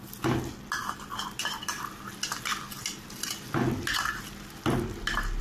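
Spoonfuls of cream going into hot caramelized sugar in an aluminium pan: a spoon clinking and scraping against the pan again and again, over the sizzle of the hot caramel.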